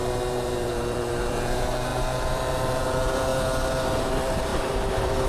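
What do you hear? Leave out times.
Gilera Stalker scooter's small two-stroke single running on the road.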